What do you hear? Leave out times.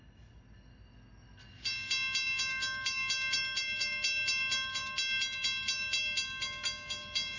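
A diesel locomotive horn sounds a short blast.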